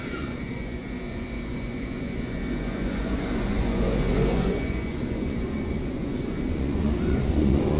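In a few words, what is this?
hair clippers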